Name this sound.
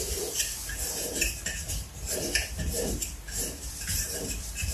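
rubbing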